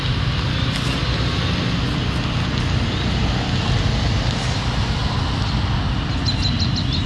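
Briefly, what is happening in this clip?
A generator engine running steadily, a constant drone with a low hum.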